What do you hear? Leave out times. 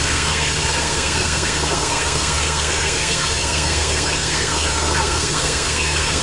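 Hypertherm Powermax65 plasma cutter on a CNC plasma table cutting sheet steel: a loud, steady hiss of the plasma arc and its air, over a low pulsing hum.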